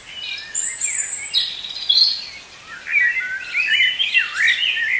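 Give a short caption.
Several birds chirping and calling, many short overlapping high-pitched calls and trills that come in waves.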